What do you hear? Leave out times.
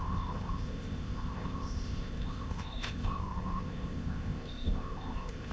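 Birds calling.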